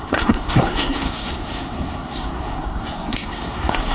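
Shine Muscat grapevine shoots and flower clusters being pruned off: short sharp snaps, one at the start, three more within the first second, and a crisp one a little past three seconds in.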